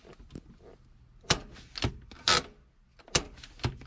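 Handbrake lever and grip being worked by hand, giving sharp clunks and clicks in two groups of three, about two seconds apart.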